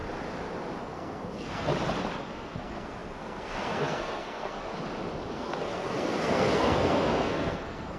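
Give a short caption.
Sea waves breaking on a beach.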